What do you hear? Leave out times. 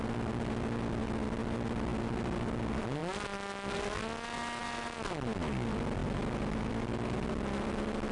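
O.S. 46AX two-stroke glow (nitro) engine of an RC airplane idling steadily, heard through the onboard FPV camera's microphone.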